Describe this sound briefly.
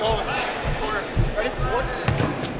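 Sneakers squeaking on a hardwood gym floor and rubber dodgeballs thudding during a dodgeball match, with players' voices calling out in the reverberant gym.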